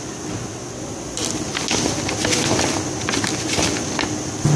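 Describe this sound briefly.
Light, irregular clicks and taps of a utensil against a mixing bowl and a plastic margarine tub while margarine and powdered sugar go into the bowl.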